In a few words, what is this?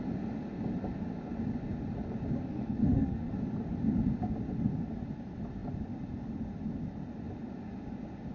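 background rumble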